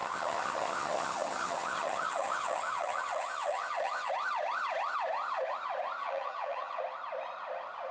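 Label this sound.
siren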